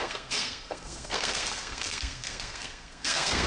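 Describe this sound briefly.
Cloth rustling and things being handled on a counter.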